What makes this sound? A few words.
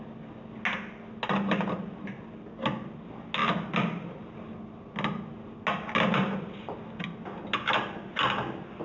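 wrench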